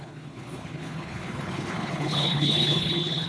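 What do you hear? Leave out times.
A motor vehicle passing by.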